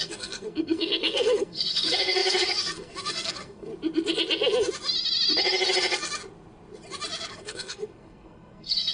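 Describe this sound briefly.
Goat and ibex bleats strung together as a creature's calls: a long series of short, wavering bleats, one after another with brief gaps.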